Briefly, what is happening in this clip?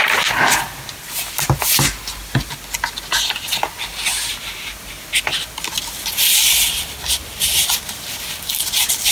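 Paper being handled: journal pages turning and paper doilies sliding in and out of a page pocket, giving light rustles in short bursts and scattered soft taps.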